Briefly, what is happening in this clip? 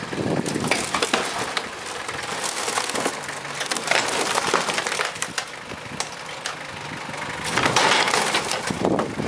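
A tractor's front loader tearing down a wooden barn lean-to with aluminum sheet roofing.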